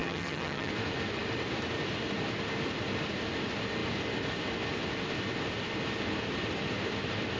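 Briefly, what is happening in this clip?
Factory production machine running steadily as a yellow film sheet feeds over its rollers: a loud, unbroken mechanical noise with a constant hum of several steady tones.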